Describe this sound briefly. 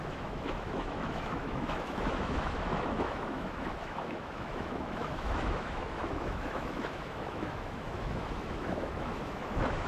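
Shallow surf washing and breaking in choppy water, with wind buffeting the microphone in uneven gusts.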